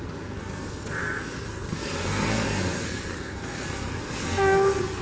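Air horn of an Indian Railways WAP4 electric locomotive: one short blast about four and a half seconds in, over the steady rumble of the approaching express train.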